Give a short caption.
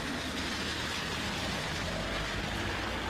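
Street traffic on wet asphalt: tyres hissing with a low engine rumble.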